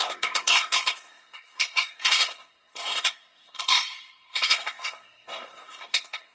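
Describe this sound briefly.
Steel jack stand clanking and scraping on pavement and metal as it is worked into place under the car. The sound is an irregular run of sharp metallic knocks, each ringing briefly, with short pauses between them.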